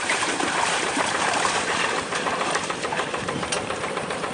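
Kubota RD85 single-cylinder diesel of a hand tractor running at idle, with water sloshing around it.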